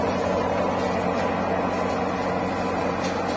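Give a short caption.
Tractor-driven Santosh soybean thresher (haler) running at full speed while threshing soybean plants: a steady machine hum.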